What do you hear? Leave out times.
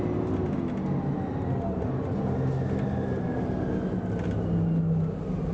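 Orion VII NG hybrid bus under way, heard from inside the cabin.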